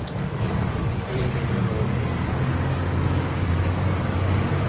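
Motor vehicle's engine running steadily while driving on a snow-covered road, heard from inside the cabin as a low, even hum with road noise.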